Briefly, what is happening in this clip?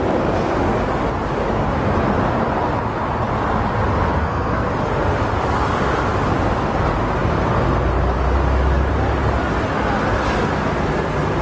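Steady airport apron ambience: a constant rumble of engines and ground-vehicle traffic.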